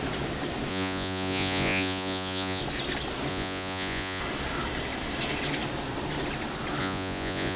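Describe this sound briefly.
A swarm of hummingbirds at feeders: a steady hum of wings under scattered high, squeaky chip calls.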